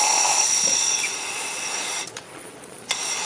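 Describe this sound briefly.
Air blown by mouth through a rubber fuel hose into a 1979 Sportster carburetor's fuel inlet, hissing and whistling past the float needle valve.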